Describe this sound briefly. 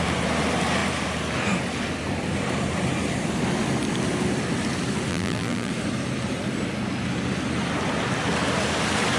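Diesel engine of an excavator running steadily, a low drone under small waves washing ashore.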